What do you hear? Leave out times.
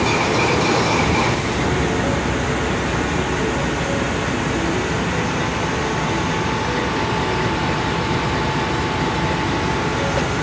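Yanmar diesel generator engine on a cargo ship running on a test run just after its service, a loud steady mechanical din in the engine room.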